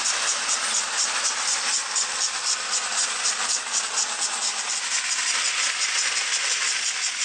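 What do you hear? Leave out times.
Lionel standard gauge tinplate toy train running on three-rail track: the electric locomotive's motor and gears whirring steadily, with a rapid, even clicking and metal rattle from the wheels and cars on the rails.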